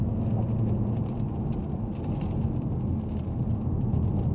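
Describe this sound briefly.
Alfa Romeo 159 2.4 JTDm's five-cylinder diesel engine and tyre noise while driving: a steady low rumble that swells and eases slowly, with small scattered ticks.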